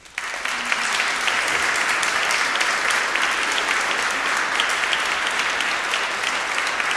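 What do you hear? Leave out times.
Audience applauding.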